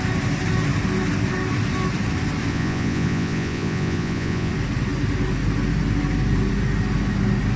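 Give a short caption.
Central-impression flexographic printing press running: a steady mechanical hum and whir with a few faint steady tones.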